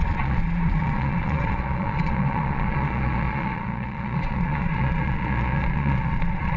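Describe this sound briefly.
Mazda MX-5 cup race car's four-cylinder engine running hard at track speed, heard from inside the open cockpit.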